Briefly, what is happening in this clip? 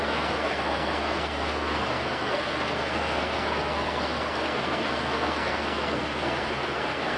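Small creek running fast over rocks in a shallow riffle: a steady, even rush of water.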